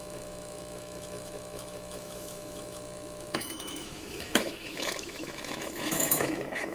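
Breville Barista Touch espresso machine's pump humming steadily as the shot pours, stopping with a click about halfway through. Then a few clinks and handling noises of a glass being lifted off the drip tray.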